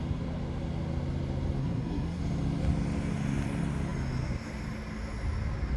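Diesel multiple unit, a CrossCountry Class 170 Turbostar, running into the platform with a steady underfloor diesel engine note over the rumble of the train. The engine note fades about four and a half seconds in as the train slows.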